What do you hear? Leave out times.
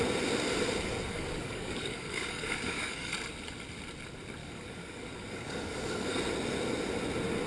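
Small waves washing in over a flat coral-rock shoreline.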